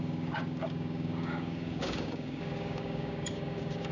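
Diesel semi-truck engine idling steadily, with a few short clicks and knocks as the Freightliner Cascadia's hood latches are worked.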